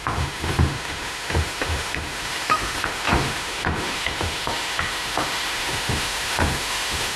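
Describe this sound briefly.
Wooden spatula stir-frying mushrooms and kelp in a nonstick frying pan.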